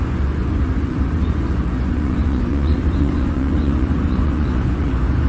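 Steady low outdoor background rumble with a faint steady hum that sets in about half a second in, and a few faint, short, high chirps near the middle.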